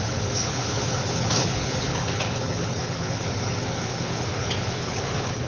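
Handheld electric power tool running steadily as it cuts into a concrete column, with a couple of sharp knocks about one and two seconds in.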